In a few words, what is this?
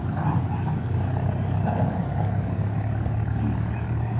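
engine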